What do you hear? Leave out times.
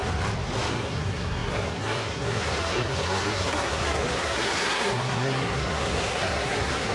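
Several monster truck engines running loud as the trucks drive around the arena floor, their pitch rising and falling.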